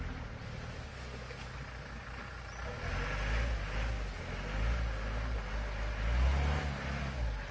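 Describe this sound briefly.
Off-road 4x4's engine revving in repeated surges with steadier, quieter running between them.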